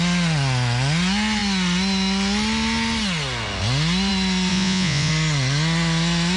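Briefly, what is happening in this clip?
Stihl MS 461 two-stroke chainsaw cutting through wood at high revs.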